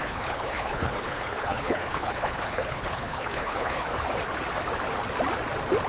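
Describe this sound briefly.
Steady running water of a small stream, trickling and splashing evenly.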